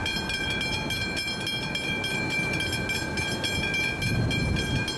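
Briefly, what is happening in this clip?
Railway level crossing bells ringing with rapid, evenly repeated strikes.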